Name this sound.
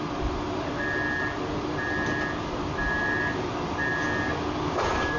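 door beeper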